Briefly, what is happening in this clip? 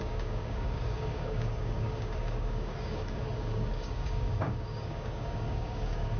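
Tiara 27 sport-fishing boat's engine running steadily: a continuous low hum that does not change in pace.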